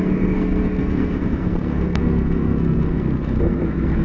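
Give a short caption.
Ducati Panigale V4 superbike with a Termignoni exhaust on the move, its V4 engine note climbing and dropping again several times as the bike accelerates and eases off, with a steady low rumble underneath.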